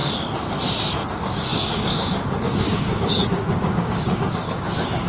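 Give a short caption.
Low, steady rumble of a distant steam locomotive working toward the lineside, with small birds singing short, high, falling notes over it again and again.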